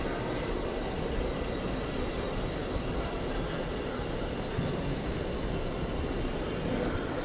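PrestoMarine L200F tender lift running, a steady, unchanging mechanical drone with a faint whine.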